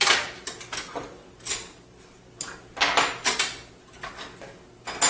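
Metal expansion-slot covers on the back of a PC case being unscrewed and pulled out, clattering and scraping against the steel chassis in about half a dozen short bursts.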